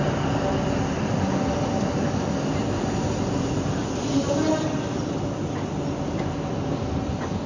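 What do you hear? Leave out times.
Class 43 HST power car's diesel engine working as the Midland Pullman train pulls away from the platform. Its steady drone slowly fades while the coaches roll past.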